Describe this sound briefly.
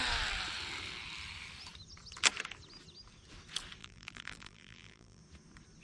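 A frog lure is cast on a baitcasting rod.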